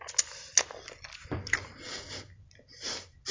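Close-miked chewing of a soft chocolate croissant, with sharp wet mouth clicks and a couple of short puffs of breath through the nose.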